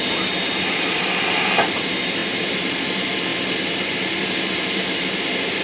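A 5-peak-horsepower wet/dry shop vacuum running steadily, an even hiss of rushing air, with a faint knock about one and a half seconds in.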